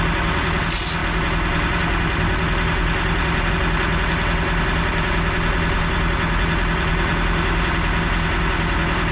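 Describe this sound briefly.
Steady hum of an idling diesel truck engine, broken by a few brief hisses.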